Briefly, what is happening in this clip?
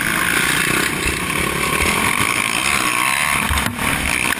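Dirt bike engine running under throttle, its pitch rising and falling as the rider accelerates and backs off, heard from a camera on the bike with heavy wind buffeting on the microphone.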